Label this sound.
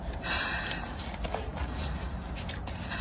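breathing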